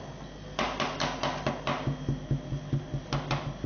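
Steel spatulas chopping dragon fruit into cream base on a steel rolled-ice-cream cold plate, with sharp metal-on-metal clacks. A quick run of about five comes about a second in, and two more come near the end.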